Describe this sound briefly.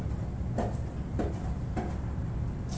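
Blue painter's tape being peeled off a car hood and crumpled into a wad in the hand, crinkling on and off with small clicks, over a steady low hum.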